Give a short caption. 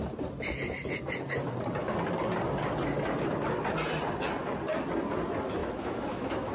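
Steady rumble of a moving vehicle heard from inside.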